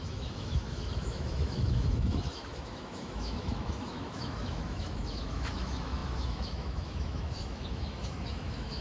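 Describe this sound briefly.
Small birds chirping in short, repeated high calls over a low outdoor background.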